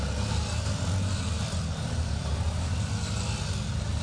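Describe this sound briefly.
A column of dirt-style motorcycles riding past one after another, engines running steadily.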